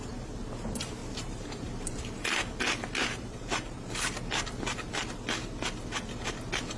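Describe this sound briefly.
Fingers mixing rice with mutton curry on a plate, close up: wet squishing, with clicks and scrapes on the plate.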